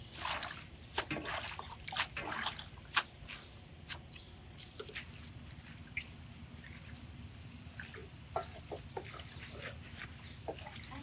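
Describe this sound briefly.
Water from a garden hose running into a bowl of leafy greens, with splashes and short knocks as the greens are washed by hand. Songbirds chirp in three short spells over it.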